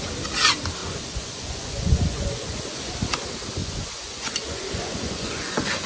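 Fillet knife cutting through a walleye on a plastic cutting board: a few short scrapes and taps, with a low knock about two seconds in.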